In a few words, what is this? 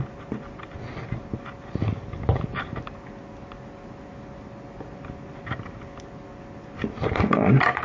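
handling noise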